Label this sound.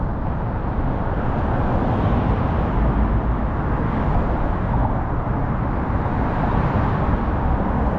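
traffic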